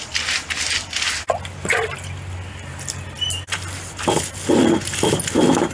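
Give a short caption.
Stone roller of an ammikal grinding stone scraping coconut and spice paste on the stone slab, first in scattered scrapes as the coconut is pushed onto the stone.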